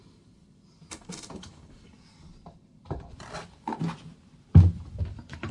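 A sharp clunk, then scattered knocks and clatter, a heavy thump about four and a half seconds in, and the latch and handle of a wooden front door being worked as it is opened near the end.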